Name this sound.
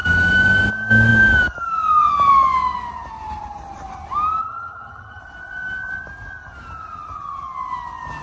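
siren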